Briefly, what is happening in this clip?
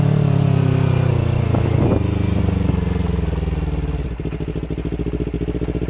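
Motorcycle engine running under way, its pitch holding fairly steady.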